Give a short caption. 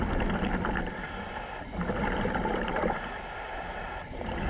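A surface-supplied diver's breathing heard over the dive radio.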